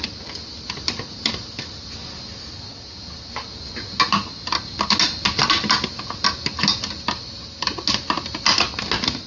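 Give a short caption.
Hard plastic toy pieces clicking and clacking irregularly.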